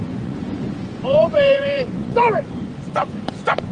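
Drawn-out wordless vocal exclamations from men reacting as a chipped golf ball rolls toward the hole. One long call comes between one and two seconds in, then a short falling one. Near the end comes a quick run of sharp clicks, over a low steady wind-and-surf background.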